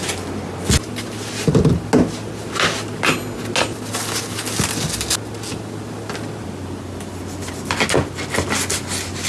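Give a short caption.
Plastic food wrap and plastic bags crinkling and tearing in sharp, irregular crackles as a wrapped supermarket tray of raw chicken breasts is unpacked.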